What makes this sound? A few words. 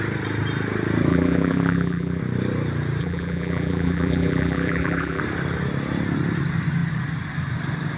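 vehicle engine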